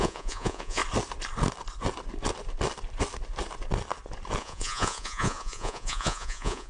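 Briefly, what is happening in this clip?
Close-miked crunching and chewing of frozen ice bars.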